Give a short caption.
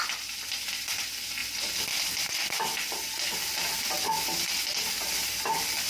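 Chopped onions and curry leaves sizzling in a little oil in a nonstick kadai, with a spatula stirring them and clicking against the pan now and then.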